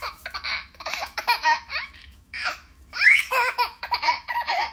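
A baby laughing in repeated bursts of giggles and laughs.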